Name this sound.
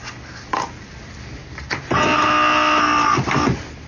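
espresso machine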